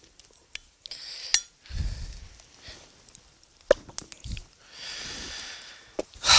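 A cork being worked out of a glass wine bottle: scattered sharp clinks and clicks of the tool against the glass and a couple of dull knocks, then a short loud rush near the end.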